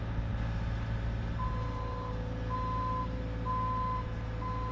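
Bobcat T66 compact track loader's diesel engine running steadily. A bit over a second in, its backup alarm starts beeping, four beeps about a second apart, as the loader reverses.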